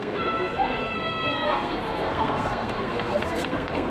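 Crowd in the stands chattering, with one long, high-pitched cheer from a single voice that starts about a third of a second in and falls away near the two-second mark.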